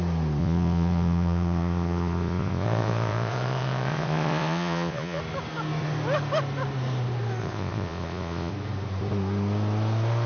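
Supercharged 2.0-litre four-cylinder engine of a DF Goblin kit car, built on a Cobalt SS drivetrain, pulling hard and heard from the open cockpit right in front of the engine. The revs dip just after the start, climb for about four seconds, fall away for about three, then climb again through a second pull.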